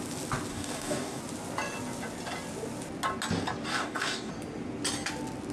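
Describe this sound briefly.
Metal spatulas clinking and scraping on a steel teppanyaki griddle, in clusters of sharp clicks, while vegetables sizzle on the hot plate.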